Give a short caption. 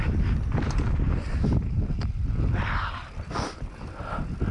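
Mountain bike descending a rough trail: wind rumbling on the microphone, with the tyres and bike rattling and knocking over dirt and rocks.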